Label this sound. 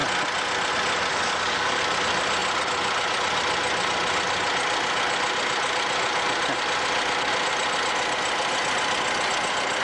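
car engine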